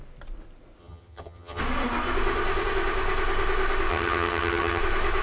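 Starter motor cranking a V8 truck engine steadily without it starting, with the accelerator held to the floor so no fuel is injected, for a relative compression test. The cranking begins about one and a half seconds in, with a steady whine from the starter.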